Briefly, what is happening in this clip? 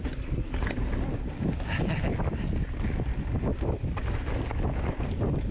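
A mountain bike descending a dirt singletrack: tyres rumbling over the ground with a steady stream of knocks and rattles from the bike, and wind buffeting the microphone.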